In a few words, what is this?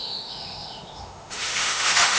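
tissue paper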